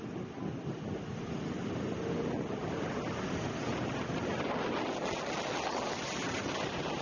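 Wind buffeting the microphone of a camera in a moving car, over the steady noise of the car on the road. The rush gets a little louder about a second in.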